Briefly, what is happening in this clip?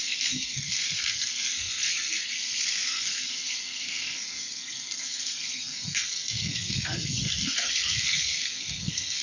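Oil sizzling steadily in a nonstick frying pan as steamed patra pieces fry with mustard and sesame seeds over high heat. Occasional short scrapes and taps of a silicone spatula turning the pieces.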